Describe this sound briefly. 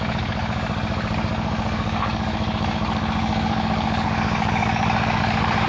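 Engine-driven circular saw bench running steadily with a low, even drone.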